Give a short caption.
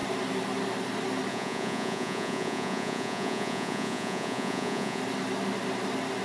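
A bench-mounted lampworking torch burning with a steady hiss, over a constant low hum.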